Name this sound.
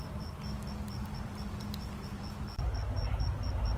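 insect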